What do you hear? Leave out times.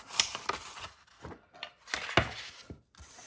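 Wooden pen box and paper being handled on a table.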